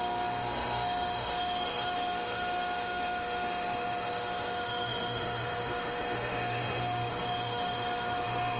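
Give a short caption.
Woodmaster CNC four-axis copy shaper running, its cutter spindles and sanding drums shaping a curved wooden workpiece with a steady, high, multi-toned whine over the noise of cutting.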